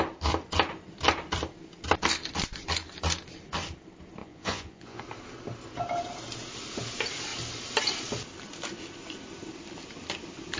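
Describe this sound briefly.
Kitchen cooking sounds.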